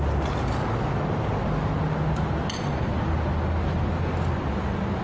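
Steady low outdoor rumble with a few light metallic clinks scattered through it, from the fencers' steel rapiers and daggers.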